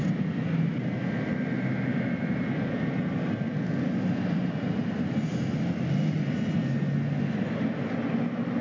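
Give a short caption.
Steady engine noise.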